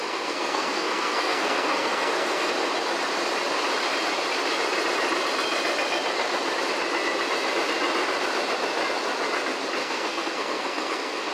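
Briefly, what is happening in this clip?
Freight cars of a CSX manifest train (boxcars, tank cars and covered hoppers) rolling steadily past at speed: a continuous loud rolling rumble of steel wheels on rail, with faint high-pitched squeals coming and going.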